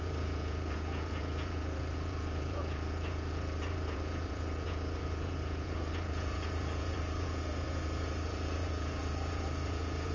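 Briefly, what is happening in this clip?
A nearby engine running steadily, a loud, even low drone that does not change.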